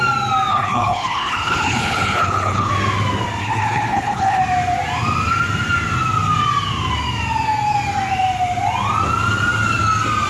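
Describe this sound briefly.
Fire truck siren wailing.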